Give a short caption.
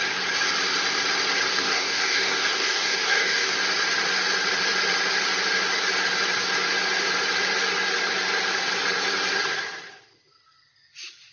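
Panasonic countertop blender motor running steadily while blending corn with liquid for corn milk.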